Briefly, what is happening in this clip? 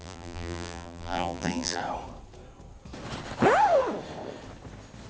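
Hushed, whispered talk between a few people in a small enclosed hunting blind.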